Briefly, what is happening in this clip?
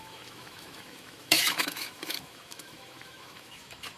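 A metal utensil scraping and clattering in a large steel wok as steamed sweet potatoes are lifted out into a bamboo basket.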